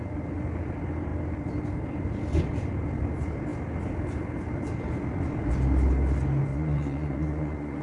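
Steady mechanical hum with a constant thin whine: the pool's pump running while the pool floor is vacuumed. A click comes about two and a half seconds in, and a deeper low rumble swells briefly near the end.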